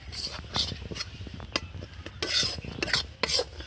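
Steel spatula stirring and scraping flour around a metal karahi, with repeated irregular scrapes against the pan's metal. The maida is being dry-fried in a little ghee over a low flame.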